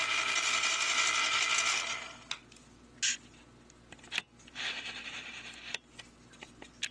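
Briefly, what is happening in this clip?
Electric can opener running with its housing off.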